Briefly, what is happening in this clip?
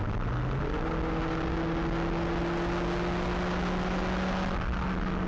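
Big-turbo, tuned Audi A5 2.0T turbocharged four-cylinder driving at highway speed, heard from inside the cabin over road noise.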